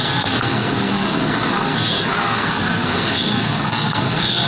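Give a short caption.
Outdoor ambience.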